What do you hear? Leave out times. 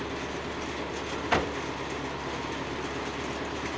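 Heavy rain pouring steadily.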